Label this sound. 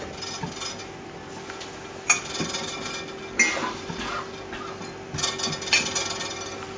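cups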